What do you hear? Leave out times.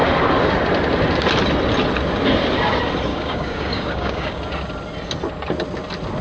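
Car interior road noise on a wet road, a steady hiss.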